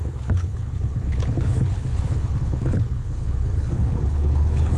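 Small outboard motor running as an inflatable boat travels over choppy sea, with wind buffeting the microphone and scattered short knocks from the hull meeting the waves.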